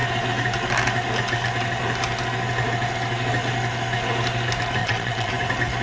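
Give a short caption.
KitchenAid stand mixer motor running steadily, driving its slicer/shredder attachment as it shreds chunks of Monterey Jack cheese. It is a constant hum with a few light clicks from the cheese in the drum.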